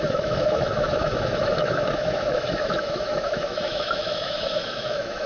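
Steady underwater background noise picked up by a camera in a housing: a constant hum over a low rumble, with a faint higher tone for a second or so past the middle.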